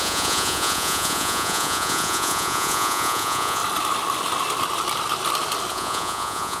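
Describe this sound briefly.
Battery-powered Plarail toy train running on plastic track.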